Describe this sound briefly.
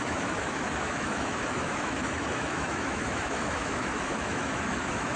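Small rocky mountain stream cascading over boulders into a shallow pool, a steady rushing splash of falling water.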